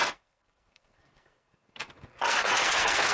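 Metal transmission parts clattering as they fall and tumble while the tail shaft housing is worked off a Saginaw four-speed case. A couple of sharp knocks come right at the start, then quiet, then from a little past halfway a loud, fast rattling clatter of metal on metal.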